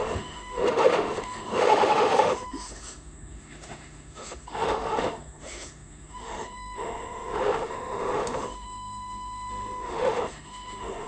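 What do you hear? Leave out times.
Scale RC pickup truck's electric motor and gears whining in repeated short bursts of throttle as it crawls over rocks in shallow water.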